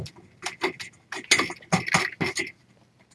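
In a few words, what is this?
rustling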